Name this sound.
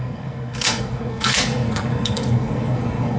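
shotgun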